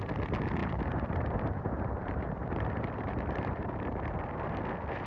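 Strong sea wind buffeting the microphone: a steady, rough, gusting rumble.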